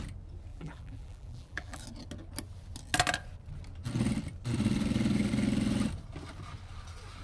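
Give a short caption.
Hakari industrial single-needle lockstitch sewing machine stitching through four layers of leather in two runs at an even, rapid stitch rate.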